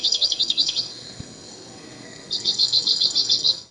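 A songbird singing: a quick run of about eight sweeping chirps, a short pause, then a second, faster run of about ten notes that cuts off suddenly near the end.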